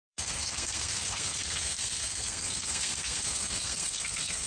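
Steady rain with many separate drop hits close by, starting abruptly about half a second in.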